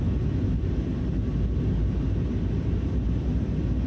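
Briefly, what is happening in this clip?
Steady cabin noise of a jet airliner descending on approach: a constant loud rush of engine and airflow, heaviest in the low end.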